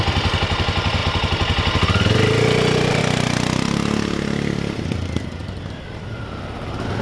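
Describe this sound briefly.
Can-Am DS 250 ATV's 250 cc four-stroke single-cylinder engine idling close up.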